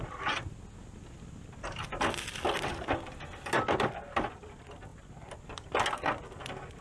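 Irregular clicks and knocks of handling as a whole chicken hung by a string over a campfire is turned by hand.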